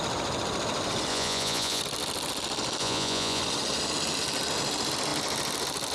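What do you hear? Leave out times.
Small battery-powered handheld whisk running steadily, its wire whisk churning milk and pudding mix in a glass bowl with a buzzing motor whine.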